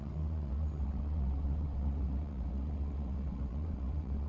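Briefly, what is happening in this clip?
Inside a 2017 Gillig BRT 40-foot transit bus under way: steady low engine and road drone.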